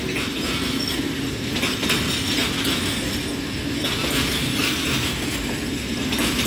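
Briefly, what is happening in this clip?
Two class 060-DA diesel-electric locomotives with Sulzer 12LDA28 engines pass close by.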